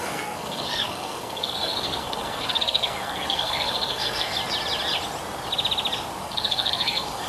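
Small songbirds singing a run of short, fast trills, each about a second long, one after another, over a faint steady background hiss.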